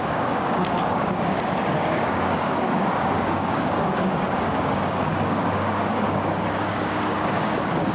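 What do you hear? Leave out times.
Steady road traffic noise.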